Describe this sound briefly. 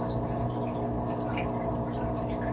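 Aquarium pump humming steadily, with water trickling and many small irregular drips and splashes into the tank.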